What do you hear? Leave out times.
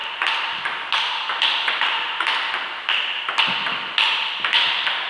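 Table tennis rally.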